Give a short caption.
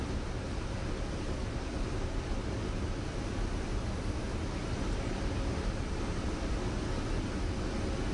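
Steady, even rumble on the flight deck of a Boeing 747-200 on final approach with gear down and flaps 30: airflow over the airframe and the engines running at approach power.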